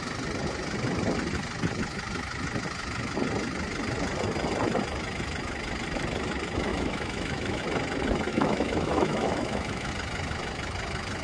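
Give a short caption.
Kubota tractor's diesel engine running at a steady idle-to-working speed, swelling louder for a moment several times.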